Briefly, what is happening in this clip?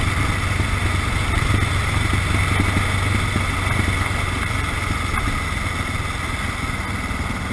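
Dual-sport motorcycle engine running steadily while riding on a gravel road.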